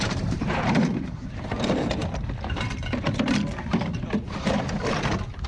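Hard plastic knocking and clattering as a kayak's bow hatch lid is opened and its plastic hatch tub is lifted out and handled, with many short knocks throughout.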